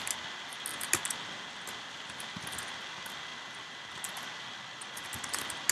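Computer keyboard keystrokes in scattered short runs of clicks, over a steady low hiss.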